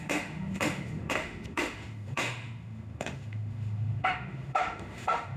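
Hammer blows driving nails into wooden boards, about two strikes a second, the later strikes ringing with a metallic ping.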